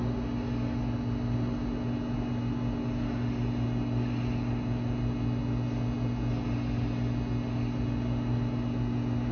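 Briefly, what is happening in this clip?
Steady low electrical hum, with a few faint clicks from a handheld fibre optic stripper taking the coating off a fibre a little at a time.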